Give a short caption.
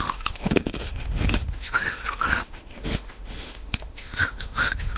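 Carbonated ice being bitten and chewed right at a close microphone: a steady run of crunches.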